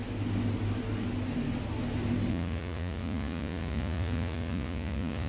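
Cruise boat's engine running with a steady low drone, under an even rushing noise as the boat moves along the water.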